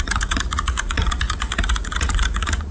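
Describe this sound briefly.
Fast, continuous typing on a Keychron V1 75% mechanical keyboard with Gateron Milky Yellow linear switches and thick PBT Cherry-profile keycaps, an unmodded board in the upper clack territory.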